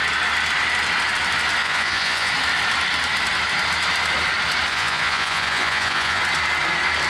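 Model freight train rolling along the layout track: a steady hiss of wheels on rails with faint, rapid clicking.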